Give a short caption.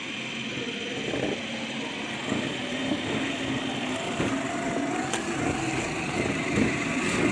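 1/10 scale RC crawler trucks (Land Cruiser 70 and 80 models) driving slowly over dirt and gravel.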